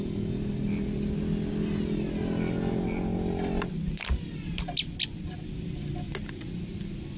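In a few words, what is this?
tailorbird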